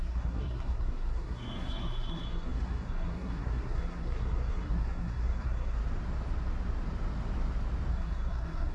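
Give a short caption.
Steady low rumble of slow city street traffic and engines.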